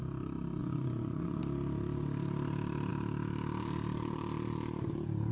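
An engine running close by, with a steady low hum that grows louder toward the middle and drops away sharply about four and a half seconds in.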